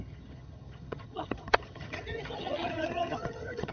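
A cricket bat hitting the ball once with a single sharp crack, followed by men's excited shouts, including 'wow, catch'.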